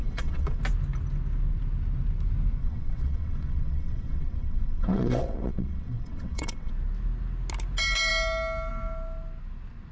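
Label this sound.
windshield wiper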